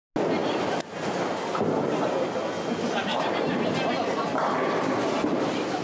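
Busy bowling alley din: balls rolling down the lanes and pins clattering, with sharp clacks about a second in and again shortly after, over people talking.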